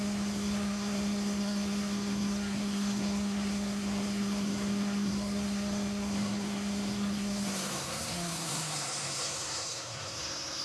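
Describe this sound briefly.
Unlimited hydroplane's gas-turbine engine starting up on the trailer.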